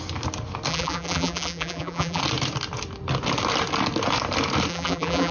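Rapid, irregular clicking and crackling, dense and uneven.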